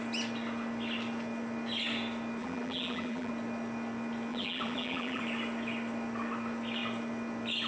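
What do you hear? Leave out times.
Budgerigars chirping.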